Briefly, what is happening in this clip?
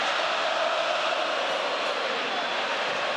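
Football stadium crowd noise: a steady roar of many voices.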